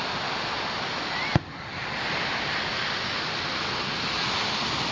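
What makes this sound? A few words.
surf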